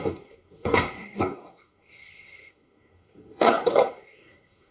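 The metal lid of an idli steamer being lifted off and set down, giving clanks and rattles of metal on metal. The loudest clank comes about three and a half seconds in.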